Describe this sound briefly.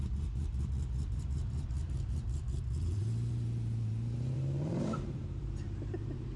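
Holden VN Commodore's engine rumbling as the car rolls away.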